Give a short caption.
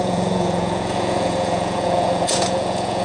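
Petrol walk-behind rotary lawn mower engine running steadily, easing somewhat quieter over the stretch.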